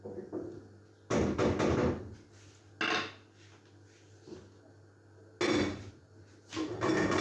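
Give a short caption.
Pots and pot lids clattering on a gas stove in four separate bursts of knocks and scrapes.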